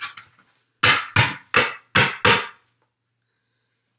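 Five sharp knocks in quick succession, a little under three a second, starting about a second in, each ringing briefly.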